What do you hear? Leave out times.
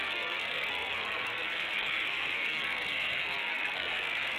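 Arena crowd cheering, a steady dense roar at near full-scale level with no let-up, recorded on a camcorder microphone.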